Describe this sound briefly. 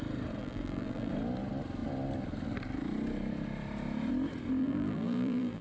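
KTM enduro motorcycle engine running under load on a dirt trail, revving up and down with the throttle.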